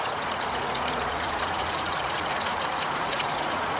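Steady trickle of water from a small garden pond, with light clicks from a spoon in a jar. A plastic zip-top bag rustles louder near the end.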